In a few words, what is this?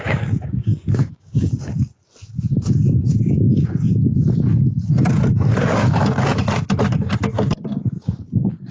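mud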